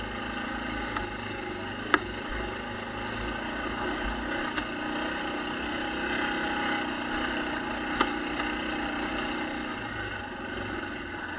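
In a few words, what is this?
ATV engine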